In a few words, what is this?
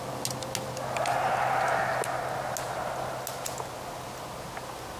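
campfire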